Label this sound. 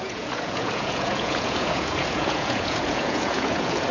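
fountain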